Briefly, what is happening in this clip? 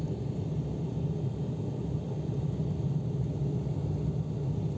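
Steady low rumble of road and engine noise from a moving car.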